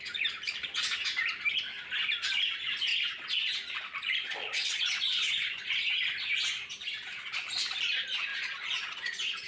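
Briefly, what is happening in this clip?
A flock of budgerigars chattering without a break, a dense stream of overlapping high chirps and squawks.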